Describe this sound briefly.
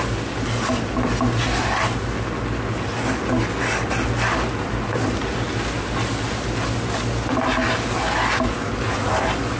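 Wooden spatula stirring and scraping thick milk reduced to khoya in a metal pan, in irregular strokes against the pan's bottom and sides, kept going so the mass does not stick to the bottom. A steady low hum runs underneath.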